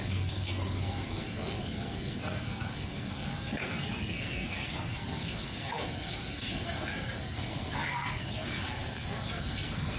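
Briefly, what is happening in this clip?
Domestic geese giving about seven short honks, scattered and spaced apart, over a steady background of many small high chirps.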